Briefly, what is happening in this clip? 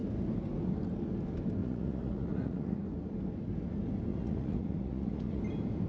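Steady low rumble inside the cabin of a Boeing 737-900ER rolling slowly along the taxiway after landing: engine noise and the landing gear running over the pavement.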